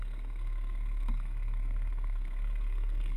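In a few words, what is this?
motorcycle engine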